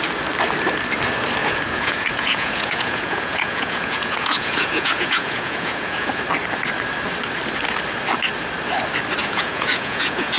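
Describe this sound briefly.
Shih Tzu puppies panting and scuffling in play, with many short, sharp clicks and knocks scattered irregularly. A faint steady high tone sits in the background.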